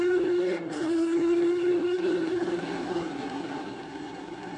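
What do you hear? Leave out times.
Yamaha Banshee's big-bore 421cc two-stroke twin engine held at steady high revs.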